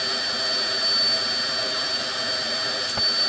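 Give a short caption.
Table saw running steadily with a constant high whine.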